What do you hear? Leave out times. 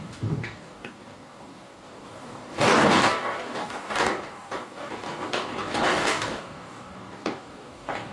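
A cat pouncing about and diving into a paper-bag tunnel.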